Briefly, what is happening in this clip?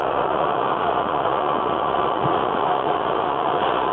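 An 8620-class steam locomotive and its passenger coaches running past close by: a steady, loud rush of running noise with scattered knocks from the wheels and running gear.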